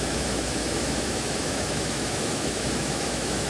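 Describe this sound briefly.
Steady rushing of a waterfall: an even, unbroken roar of falling water.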